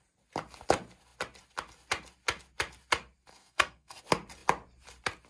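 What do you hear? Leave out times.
Footsteps of rubber-soled knit sneakers on a ceramic tile floor: quick, irregular taps and scuffs in runs, with two short pauses.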